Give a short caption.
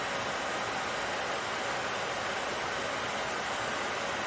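Steady in-flight noise inside a B-52H Stratofortress: an even hiss of jet engines and rushing air with faint steady hums.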